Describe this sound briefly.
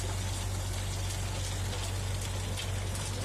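John Deere 5615F tractor engine running steadily under load, driving a Joper rotary tiller through greenhouse soil, over a steady hiss and scattered ticks from the soil being churned.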